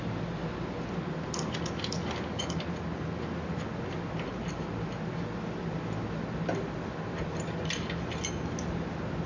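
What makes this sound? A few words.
ratchet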